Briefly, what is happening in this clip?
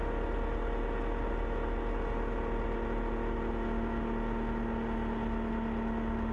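Turbocharged Mazda two-rotor rotary engine and propeller of a homebuilt aircraft running steadily in flight, a loud drone that holds one pitch throughout, heard inside the cockpit.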